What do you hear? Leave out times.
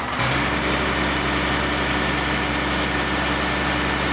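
Large flatbed truck's engine idling steadily.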